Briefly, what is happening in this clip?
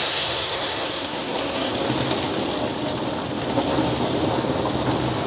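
Boiling water poured from a saucepan into a hot wok of pan-fried fish pieces to start a fish stock.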